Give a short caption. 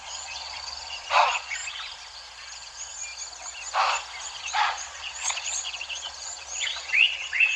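Wild birds chirping and calling in a busy chorus.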